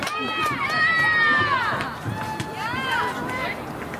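High-pitched voices shouting across an outdoor soccer field during play: one long, drawn-out call in the first half and a shorter call about three seconds in, over steady outdoor background noise.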